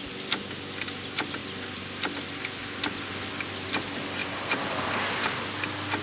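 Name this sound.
hydraulic puller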